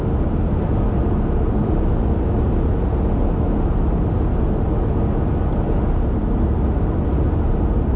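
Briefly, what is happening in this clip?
Steady low rumble of a car's tyres and engine at highway speed, heard from inside the cabin.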